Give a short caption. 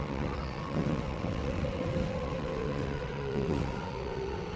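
Keikyu 1000 series subway train running, heard from inside the car: steady wheel and tunnel rumble.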